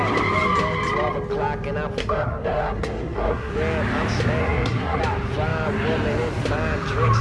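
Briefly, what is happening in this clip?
Pickup truck doing burnout donuts: its engine revs up and down over and over while the rear tyres spin and screech on the asphalt. Crowd voices sit underneath.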